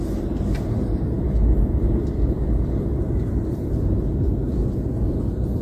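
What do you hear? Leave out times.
Steady low rumble of a car's engine and tyres, heard from inside the cabin as it drives.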